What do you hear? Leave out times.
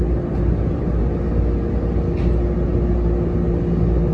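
Sotetsu 10000 series electric train standing at the platform with a steady hum from its onboard equipment.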